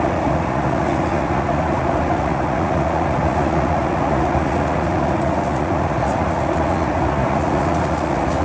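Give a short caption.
Steady cabin noise inside a Boeing 737-800 in flight: the drone of its CFM56-7B turbofan engines and the rush of air over the fuselage, heard from a window seat.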